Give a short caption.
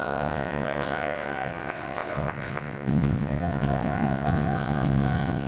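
Voices of spectators and players calling out in an echoing gym, with a basketball bouncing on the hardwood floor and sneakers moving on the court.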